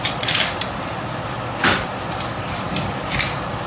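Scissors and a small plastic package handled on a work mat: a few short clicks and snips as the package is cut open, with a sharper click about two seconds in and another near the end.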